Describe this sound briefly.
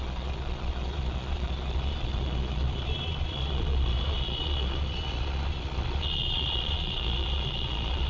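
Engine rumble and road noise heard from inside a vehicle driving in city traffic.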